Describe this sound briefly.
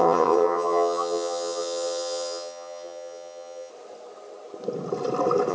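Scuba diver's own breathing through a regulator.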